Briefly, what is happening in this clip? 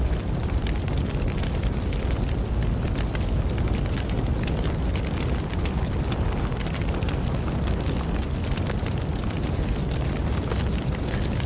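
Market kiosks burning in a large fire: a loud, steady low roar with continuous crackling.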